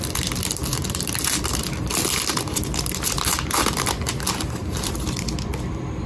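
Foil-lined wrapper of a Topps baseball card pack crinkling and tearing as it is peeled open by hand, with the loudest crackles about one and a half and three and a half seconds in; it goes quieter near the end.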